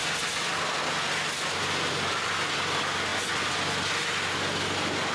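High-pressure hot-water spray washing red clay off rough ametrine crystals: a steady, even hiss with a faint low hum beneath.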